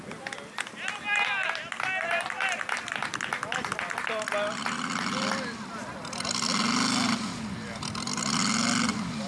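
Radial engine of a radio-controlled scale F6F Hellcat running at low throttle as it rolls out after landing. It is opened up briefly twice in the second half, each time rising and falling in pitch.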